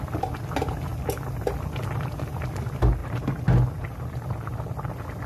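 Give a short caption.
A pot of spicy red stew bubbling at a full boil, with frequent pops of bursting bubbles.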